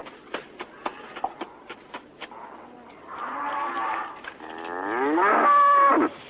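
Cattle lowing: one moo, then a louder, longer moo that rises in pitch and cuts off sharply. Before them comes a run of sharp clicks, about four a second.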